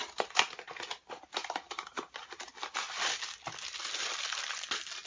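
Mystery-mini blind-box packaging being opened by hand: a run of sharp crackles and tearing, then denser, steady crinkling from about two and a half seconds in.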